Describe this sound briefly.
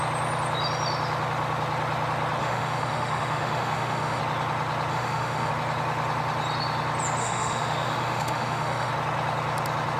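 Heavy truck engine running steadily, with a few faint bird chirps.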